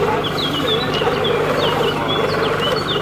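Small birds chirping in quick, short high notes, over a steady low hum.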